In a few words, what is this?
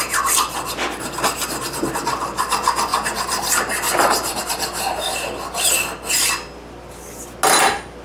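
metal parts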